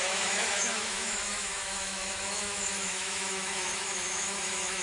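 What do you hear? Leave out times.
Quadcopter drone's motors and propellers spinning up for takeoff.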